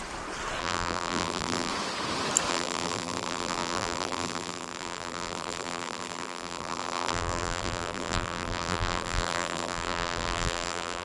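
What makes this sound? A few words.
ocean waves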